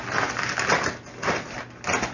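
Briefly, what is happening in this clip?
Dry ingredients being measured out.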